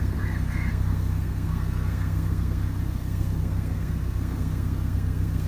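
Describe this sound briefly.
A steady low engine hum.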